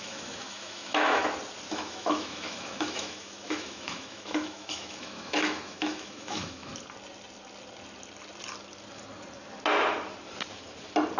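Wooden spatula stirring a pan of onion-tomato masala loosened with water, scraping and knocking against the pan over a low sizzle. The loudest knocks come about a second in and about nine and a half seconds in.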